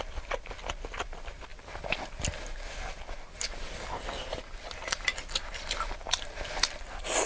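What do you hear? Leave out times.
Close-miked eating of spicy grilled skewers, fried tofu and sausage: chewing and biting, a dense run of quick clicks and smacks, over a steady low hum.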